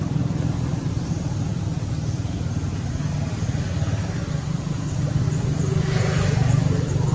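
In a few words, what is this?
vehicle engine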